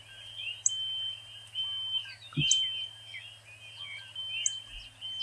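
A house smoke alarm giving a high, steady beep about once a second, with birds chirping around it. A single dull knock comes about halfway through.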